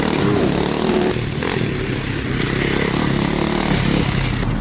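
Motocross dirt bike engine revving up and down under load as it rides the track, its pitch rising and falling. The sound drops and changes abruptly about one and a half seconds in.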